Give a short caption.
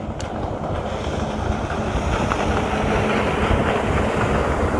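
A jet ski's engine drone growing steadily louder as it approaches, with wind buffeting the microphone.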